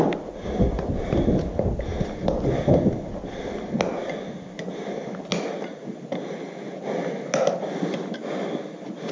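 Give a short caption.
Irregular knocks and metal clicks from a farrier's long-handled hand tools working on a horse's hoof.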